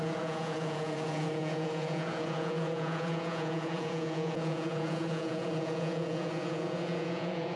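Racing kart engines droning steadily as the karts lap the circuit, a constant buzzing hum with little change in pitch.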